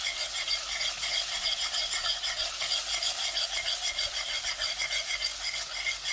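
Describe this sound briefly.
A spoon stirring and scraping curry paste that sizzles as it fries down in a black pot; this is the paste being 'burned' until it starts to stick to the pot.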